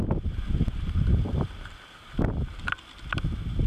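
Wind buffeting the camera microphone in uneven gusts, with a few short sharp clicks and knocks from the camera being handled.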